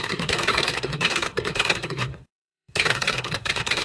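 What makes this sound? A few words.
typewriter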